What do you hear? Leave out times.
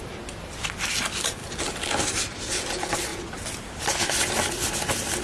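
Plastic polymer banknotes being handled and sorted by hand, crinkling, snapping and rustling irregularly as they are fanned, shuffled and laid down on the desk.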